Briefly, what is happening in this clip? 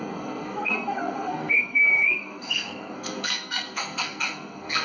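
Young Alexandrine parakeet whistling: a string of short, wavering whistled notes, broken now and then by a few short, harsher calls.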